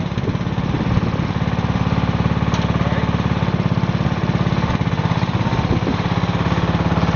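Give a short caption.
Riding lawn mower's 14-horsepower engine running steadily with a rapid, even firing pulse.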